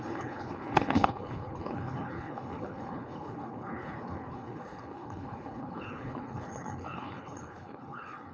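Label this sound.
bird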